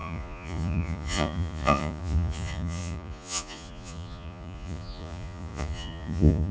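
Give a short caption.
Handling a wooden post around a metal post base on concrete: scattered low bumps and a few sharp knocks of wood against metal. Small birds chirp in short runs of quick notes in the background.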